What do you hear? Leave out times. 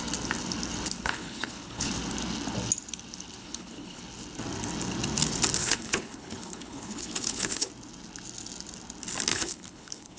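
Small-scale cooking sounds: a tiny pan of onions in broth simmering with a faint sizzle, and a knife cutting through a small breaded pork cutlet on a wooden board.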